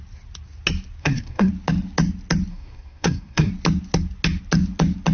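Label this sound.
machete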